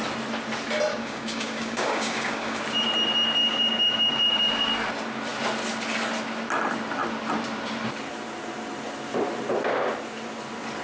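Small stainless-steel saucepan on a gas burner being knocked and scraped by a bowl and spatula as ingredients go in: several sharp clinks and knocks, the loudest near the end. A steady high tone sounds for about two seconds in the middle, over a low steady hum.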